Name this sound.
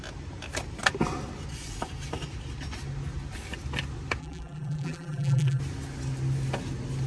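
car engine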